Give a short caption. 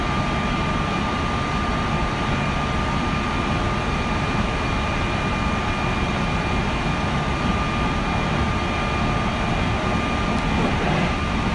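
Meitetsu 3100 series electric train car with a Toshiba IGBT inverter, running at steady speed and heard from inside the car. The wheels on the rails make a steady rumble.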